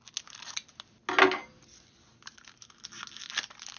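A Magic: The Gathering booster pack's foil wrapper being torn open and crinkled, a run of sharp crackles with one louder rip about one and a half seconds in.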